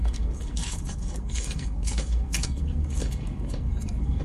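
A person biting into and chewing a fried chicken nugget, with irregular crunchy chewing sounds close to the microphone over a steady low hum.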